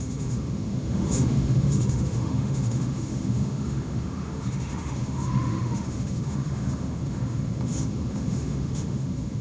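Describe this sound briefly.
A pencil sketching on paper: short, scratchy strokes that come in irregular runs with brief pauses between them.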